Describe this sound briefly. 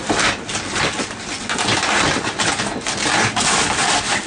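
Camper canvas and its Velcro seal strips being handled: irregular rustling and scratchy rasps as the strips are pulled and pressed shut along the canvas.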